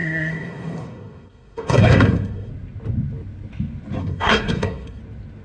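Samsung microwave oven humming as it runs and sounding one last high beep of a repeated series; the hum stops about a second in. Then two loud knocks on a wooden tabletop, about two and four and a half seconds in, with light handling clicks between and after.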